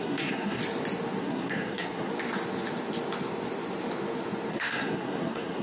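Small spoons scraping and clicking against ice cream cups in scattered light strokes, with a sharper click of a cup or spoon being set down about four and a half seconds in. A short rising voice sound comes at the very end.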